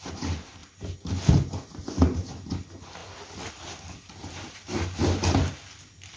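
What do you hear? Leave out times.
Hands rummaging in a cardboard box among paperboard gift boxes and bags: irregular rustling and scraping of cardboard and paper.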